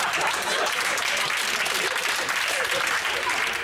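A small group clapping, mixed with laughter and voices.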